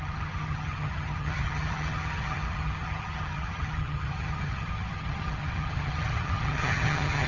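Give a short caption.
Yamaha FZ6 motorcycle's inline-four engine droning at highway cruising speed under steady wind and road rush on the bike-mounted camera's microphone.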